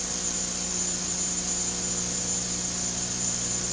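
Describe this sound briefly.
Steady hiss with a low electrical hum and a faint high whine, the background noise of an old broadcast tape recording; nothing else stands out.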